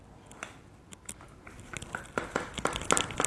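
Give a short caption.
Metal tube rolled back and forth over a slab of modelling clay on a wooden tabletop, a rapid crackly rolling noise in two spells.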